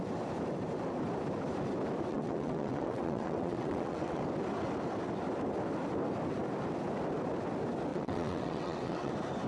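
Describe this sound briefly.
Ferrovie Appulo Lucane narrow-gauge diesel railcar running steadily along the 950 mm line, a continuous even noise of wheels on rail and engine.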